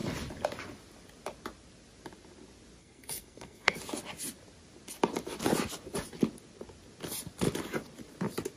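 Hands handling a rigid black cardboard perfume presentation box: scattered taps, scrapes and rustles as it is turned over, busiest about halfway through and again near the end.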